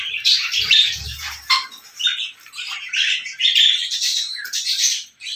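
Helmeted guineafowl calling: a steady run of short, harsh, rapid squawks.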